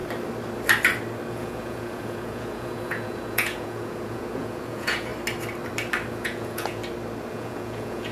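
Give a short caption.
Small hard plastic toy pieces clicking and knocking together as they are handled, in a dozen or so scattered clicks.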